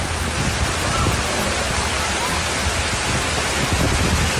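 Floodwater rushing down a street in a fast, steady torrent, a dense even rush with a deep low rumble.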